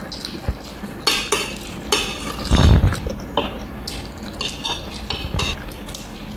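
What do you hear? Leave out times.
Cutlery clinking against a dish in scattered, irregular taps.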